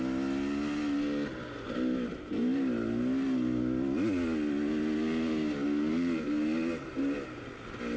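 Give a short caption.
2019 KTM 300 XC-W TPI two-stroke dirt bike engine under way, the revs rising and falling steadily with the throttle.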